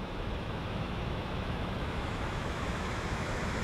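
Steady rushing roar of a large waterfall in full flow, an even noise with no breaks.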